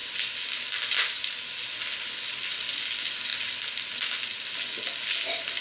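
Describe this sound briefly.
A piece of meat frying in a pan under a mesh splatter screen: a steady sizzle with scattered pops and crackles, and a few soft low knocks.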